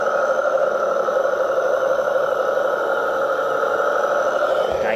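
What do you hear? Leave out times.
Radio-controlled model Fendt tractor driving. Its drive gives a steady whine that drifts slightly up and down in pitch, with a few short breaks.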